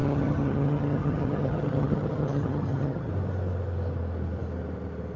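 BMW F800GS parallel-twin motorcycle engine running at low speed, with road and wind noise, gradually getting quieter as the bike eases off.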